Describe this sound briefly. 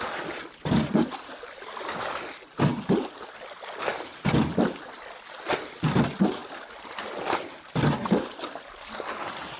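Bailing water out of a flooded canoe with a bucket.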